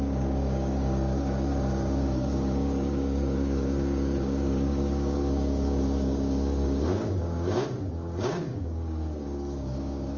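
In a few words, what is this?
engine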